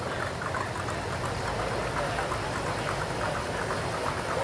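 Engine of a 1967 Ford Mustang fastback idling as it rolls slowly past, with other classic cars' engines running behind it. The sound is a steady, even rumble with no revving.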